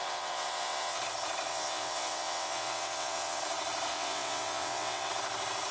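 Ultimate Edge belt sharpening system running, with a high speed steel turning tool held against the moving abrasive belt: a steady grinding noise.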